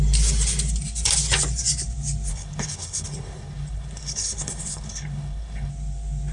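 Paper rustling and scraping as sheets of postage stamps are handled, busiest in the first two seconds and quieter after. There are a couple of light clicks, over a faint steady hum.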